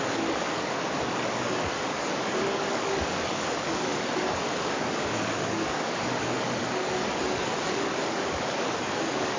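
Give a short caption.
Whitewater river rapids rushing loudly below a suspension bridge: a steady, even noise of fast-flowing water that does not let up.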